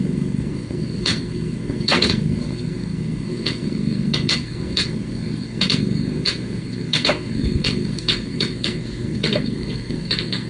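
Domestic cat purring softly, a low pulsing rumble, with sharp clicks scattered over it at irregular intervals.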